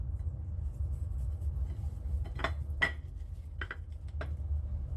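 Hands rubbing seasoning into raw pork spare ribs on a ceramic platter, with four short sharp clinks against the dish in the second half, the one a little after three seconds in the loudest. A steady low rumble lies underneath.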